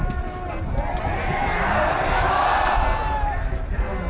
National Chiang Kai-shek Memorial Hall - Protest event
Protesters gathered in front of the ladder, Collective shouting and singing, Binaural recordings, Sony PCM D50 + Soundman OKM II
Zhongzheng District, 林森南路地下道